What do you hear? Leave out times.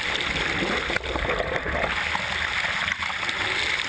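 Water rushing and splashing steadily over an underwater bow-mounted camera as the yacht moves through the sea.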